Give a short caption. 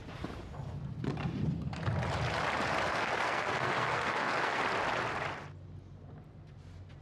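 Tennis balls struck by rackets during rallies on a clay court.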